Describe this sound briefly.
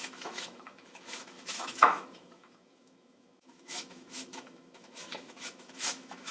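Chef's knife sawing down through a raw cauliflower head on a wooden cutting board, in three bouts of short strokes. Each bout ends in a knock as the blade goes through and meets the board.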